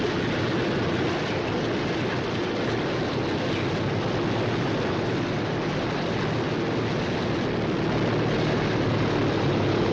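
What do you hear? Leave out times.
Radial piston engines of B-17 Flying Fortress bombers running on the ground in a steady drone as the planes taxi.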